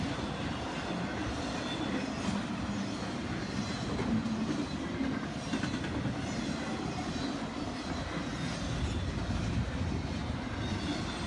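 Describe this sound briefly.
Double-stack intermodal freight train's cars rolling past, steel wheels running on the rails, steady and loud.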